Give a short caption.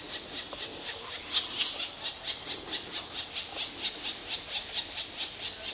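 Black woodpecker nestlings begging in the nest hole as the adult feeds them.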